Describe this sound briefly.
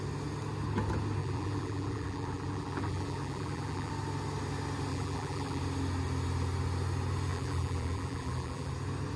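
Diesel engines of a Komatsu PC200 hydraulic excavator and a Nissan Diesel dump truck running steadily.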